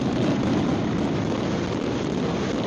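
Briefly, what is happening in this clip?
Fireworks display: a dense, continuous barrage of bangs and crackling.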